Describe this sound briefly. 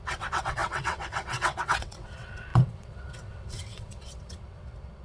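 Paper being rubbed and scratched by hand during craft work, faint.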